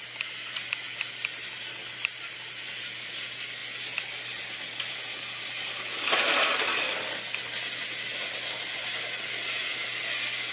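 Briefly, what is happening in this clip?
Motorized toy train running: a steady small-motor whir with rapid, even clicking from its gears and wheels on the track.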